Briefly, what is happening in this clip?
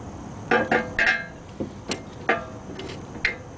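Large channel-lock pliers and the steel of a two-piston front brake caliper clinking against each other as the pistons are squeezed back in: a string of sharp metallic clinks, several with a brief ring.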